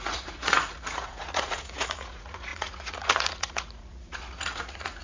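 Plastic blister packs of fishing lures crinkling and crackling irregularly as they are handled and gathered together, with a brief lull about three and a half seconds in.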